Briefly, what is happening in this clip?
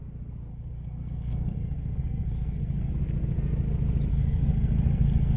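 A car rolls in slowly, its engine and tyre rumble growing louder.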